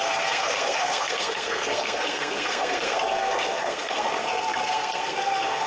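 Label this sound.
running water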